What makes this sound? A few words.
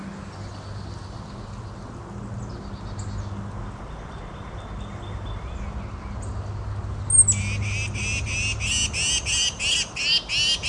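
bird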